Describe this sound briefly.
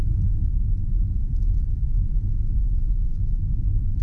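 1995 Ford Taurus driving along: a steady low rumble of engine and road noise.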